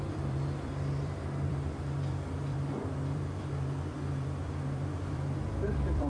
Cloche de l'église de Fruges (Pas-de-Calais)
Le tintement.
France métropolitaine, France, 11 March 2019